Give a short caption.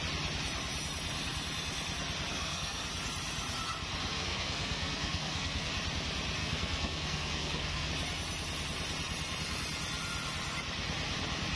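Large band sawmill running steadily, its blade ripping lengthwise through a sonokeling (Indonesian rosewood) log to saw off a slab.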